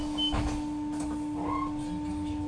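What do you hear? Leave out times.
Inside a city bus at a stop: a door warning beeper sounds in short pulses.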